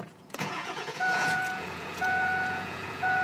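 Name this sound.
diesel engine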